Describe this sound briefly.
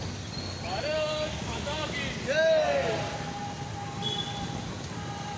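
Low rumble of a city bus engine close by.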